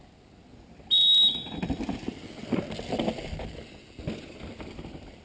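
A short, shrill whistle blast about half a second in, followed by the crunch and rattle of a downhill mountain bike's tyres on the dirt track, with a knock about two and a half seconds in.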